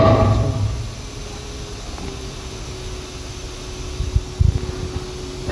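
Handling noise from a plastic charcoal canister being turned over in the hand: a sharp clatter right at the start that dies away within a second, then a few soft knocks later on over a faint steady hum.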